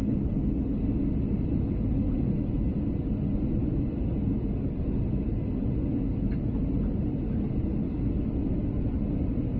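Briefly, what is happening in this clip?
Steady low cabin rumble of an Airbus A320neo airliner, with its Pratt & Whitney geared turbofan engines and the airflow, on descent for landing.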